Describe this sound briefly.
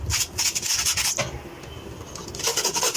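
Raw potato being grated on a small flat metal hand grater: a rapid run of rasping strokes, broken by a couple of short pauses.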